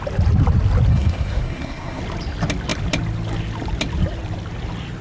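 Small-boat river ambience: water moving against the boat, with a low rumble about half a second in and a few sharp clicks or knocks near the middle.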